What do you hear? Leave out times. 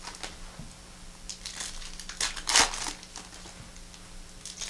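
Crinkly plastic wrapping of a box of baseball card packs being torn and crumpled in short, irregular crackles, over a faint steady hum.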